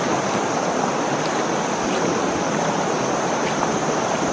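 Steady rush of flowing river water around bathing Asian elephants, with a constant high-pitched hiss above it.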